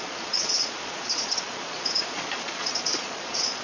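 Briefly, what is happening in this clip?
Insect chirping.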